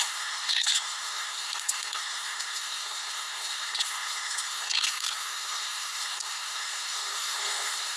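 Short rustles and light clicks of wires and small plastic parts being handled. There are a couple of scratchy rustles in the first second, a few scattered clicks, and another cluster of rustles about four to five seconds in.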